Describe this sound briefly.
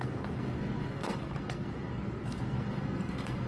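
Plastic and cardboard packaging of a pair of Bluetooth earbuds being handled and opened by hand: irregular crinkling and crackling with scattered sharper snaps, over a steady low hum.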